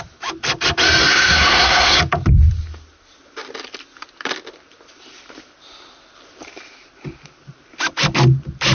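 Cordless drill running into a wooden board. It gives a few quick trigger blips, then a steady whine for about a second and a half that ends in a low knock. Several more short blips come near the end.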